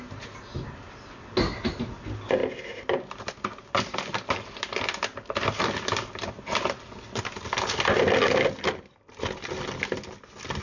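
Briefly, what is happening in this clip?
Irregular knocks and clatter of kitchen handling.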